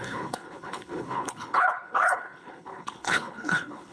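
Dog barking in play: short, sharp barks, the two loudest close together in the middle and two more near the end, with a few light clicks between.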